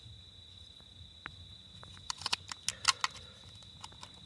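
Crickets trilling on one steady high note, with sharp plastic clicks and taps from a spice container being handled and tapped over a steel bowl, bunched about two to three seconds in and once more near the end.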